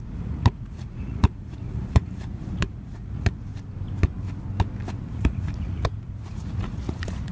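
Soccer ball being juggled with the feet, a sharp tap at each touch in a steady rhythm of roughly three touches every two seconds, over a low wind rumble on the microphone.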